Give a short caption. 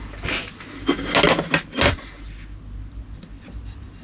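Scraping, rasping strokes on a hard surface.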